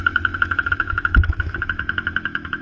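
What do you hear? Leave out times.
Small engine of a motorised Stiga Snow Racer sled idling with a rapid, even putter after a carburettor clean and new fuel line.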